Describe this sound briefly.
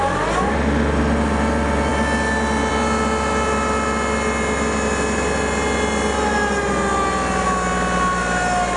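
Kubota compact tractor's diesel engine running hard as the hydrostatic tractor pulls against a chained load cell.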